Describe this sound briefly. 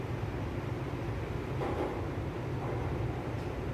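Steady rumble of an MTR M-Train (Metro-Cammell metro car) running through a tunnel, heard inside the passenger car: the deep noise of wheels on rails and running gear, with a faint hum over it.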